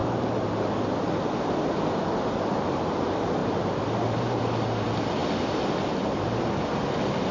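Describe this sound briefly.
SsangYong Musso 3.2 with its six-cylinder petrol engine fording a shallow creek: a steady rush of splashing water around the wheels over a low engine hum.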